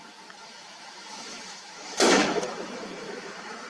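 A single shot from a Bergara Premier Highlander rifle in .300 Winchester Magnum fitted with a muzzle brake, sharp and loud a little over one and a half seconds in, its report rolling away over about a second.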